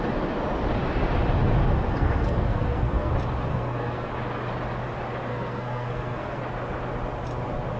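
Steady low rumble of a freight train some distance off, with a constant low hum, a little louder about one and a half seconds in.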